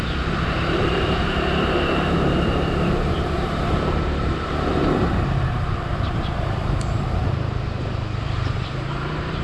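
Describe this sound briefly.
Motor scooter running while riding along a road, its engine note mixed with steady wind rush on the action-camera microphone.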